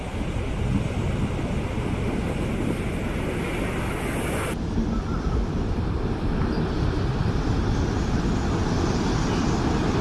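Wind buffeting the microphone and surf breaking on a beach, over a steady low engine rumble. The sound shifts abruptly about four and a half seconds in.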